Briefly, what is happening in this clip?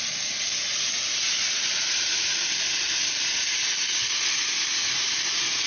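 Tomato slices sizzling steadily as they fry in a pan.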